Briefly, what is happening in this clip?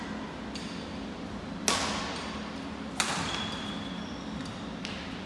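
Badminton rackets striking a shuttlecock during a rally.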